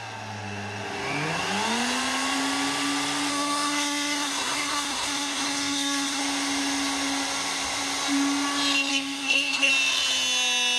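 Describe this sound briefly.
Electric plunge router running at full speed with a steady high whine.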